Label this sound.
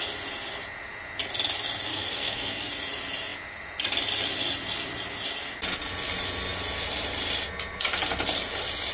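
wood lathe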